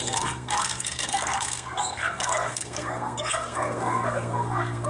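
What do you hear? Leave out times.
Belgian Malinois on a leash barking and whining repeatedly as she lunges at an agitator, with short high yelps scattered through.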